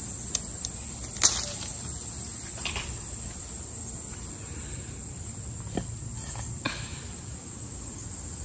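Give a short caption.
Steady high-pitched insect chorus over a low background rumble, with a few short clicks and rustles of leaves and branches as pears are picked by hand from the tree.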